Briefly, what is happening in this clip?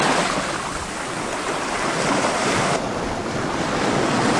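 Small ocean waves washing in between rocks onto a sandy shore.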